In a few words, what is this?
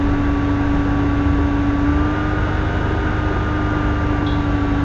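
appliance hum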